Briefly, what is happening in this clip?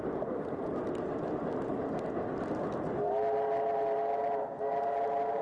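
Passenger train running with a steady rumble of wheels on track.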